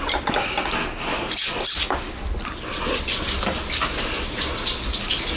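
Close-up eating sounds from a steamed crab: chopsticks and fingers picking meat from the shell make a run of small clicks and scrapes, mixed with wet sucking and chewing.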